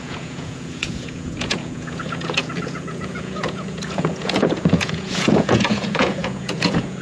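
Bow-mounted electric trolling motor humming steadily, with a cluster of sharp knocks and clicks between about four and seven seconds in.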